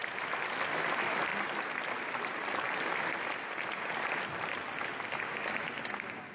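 A large audience applauding, a dense steady clapping that starts to die away near the end.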